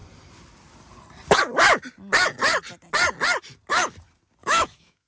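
A small dog barking, about eight short, sharp barks, mostly in pairs, starting about a second in. The dog is fretting because its owner has left the car.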